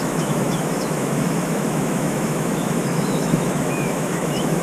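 Steady outdoor rushing noise, with a few short, high, falling bird chirps, most of them in the first half second.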